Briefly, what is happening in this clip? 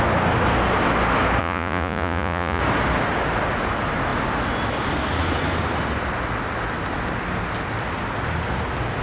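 Road traffic on a busy city street: a steady rush of passing cars, swelling and fading as vehicles go by.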